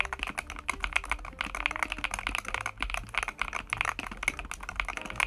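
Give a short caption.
Fast continuous typing on a Varmilo Minilo75 HE 75% keyboard with magnetic Hall-effect linear switches, an aluminium plate in a tray mount and PBT keycaps: a dense run of key clacks.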